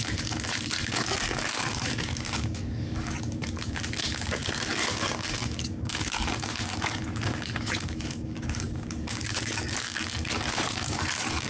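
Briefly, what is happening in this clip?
Foil trading-card pack wrappers being torn open and crinkled by hand, with clear plastic card sleeves handled, in irregular bursts of crackling that come and go throughout.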